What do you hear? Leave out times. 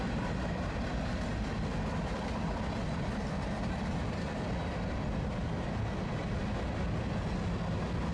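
Freight train rolling past, its cars' wheels running on the rails with a steady, dense noise.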